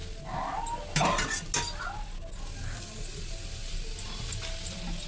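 Metal spatula scraping and clinking on an iron tawa as oil is spread over a cooking paratha, with faint sizzling. There is one sharp clink just before one and a half seconds in.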